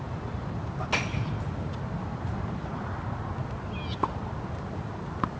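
Tennis ball rally: a few short, sharp pops of the ball bouncing on the hard court and being struck by rackets, the loudest near the end as the near player hits a forehand. Small birds chirp briefly in between.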